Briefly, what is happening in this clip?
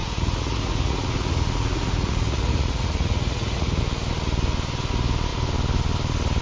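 Cabin noise of a Piper Pacer PA-22/20-135 in flight: the 135-horsepower piston engine and propeller drone steadily with a strong low hum, mixed with airflow hiss.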